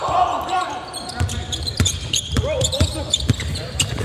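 Basketball dribbled on a hardwood court, about two bounces a second from a little after the start, with faint voices on the court.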